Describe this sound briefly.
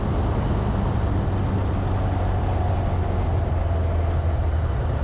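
Motorcycle engine running at a steady cruise, with wind and road noise from the moving bike.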